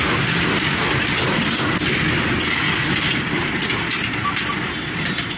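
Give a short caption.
Kiddie amusement train ride running on its small track: a steady rumble with irregular clicks and rattles.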